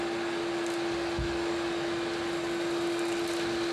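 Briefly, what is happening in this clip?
Ridgid shop vac running steadily with a constant hum over a loud rush of suction, vacuuming debris off a floor. There are occasional short knocks throughout.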